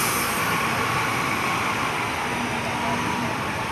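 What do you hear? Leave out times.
Volvo multi-axle sleeper coach pulling away and turning past, with a loud hiss that starts suddenly at the outset and eases off as the bus moves away.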